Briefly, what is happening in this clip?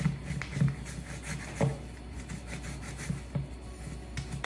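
Hands kneading a small ball of shortcrust pastry dough on a kitchen worktop: soft irregular thumps and rubbing against the counter.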